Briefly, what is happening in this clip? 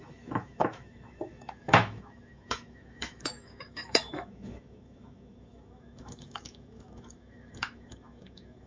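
Kitchen utensils knocking and clinking against dishes.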